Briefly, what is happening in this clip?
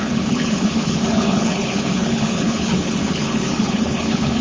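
Boiled young jackfruit pieces sizzling as they fry in hot oil in a pan: a steady hiss.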